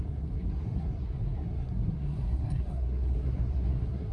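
Car in motion heard from inside the cabin: a steady low road and engine rumble, with a faint steady whine above it.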